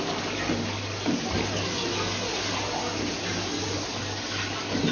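Thick mutton karahi masala sizzling and bubbling steadily in an aluminium pot as a wooden spoon stirs it, with a few faint knocks of the spoon. The tomato water has almost cooked off. A low steady hum runs underneath.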